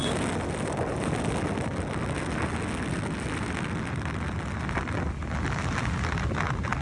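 Steady wind buffeting on the microphone of a camera riding on a moving motorcycle, with the bike's engine and road noise underneath.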